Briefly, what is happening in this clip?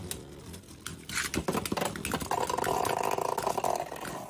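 Several Beyblade Burst spinning tops spinning in a plastic stadium, knocking and clacking against each other and the stadium walls in many sharp clicks.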